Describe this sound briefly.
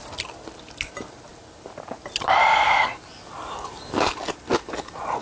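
Close-miked chewing of straw-fire-grilled hagfish (kkomjangeo).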